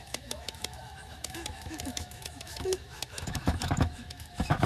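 Handling noise on a phone's microphone: scattered crackling clicks, with two heavier rubbing thumps about three and a half and four and a half seconds in.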